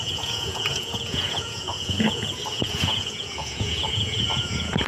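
Small fish flapping in a wet cast net as it is handled on the ground, giving scattered soft taps and thumps, with a sharp double knock about five seconds in. A steady insect trill sounds behind it.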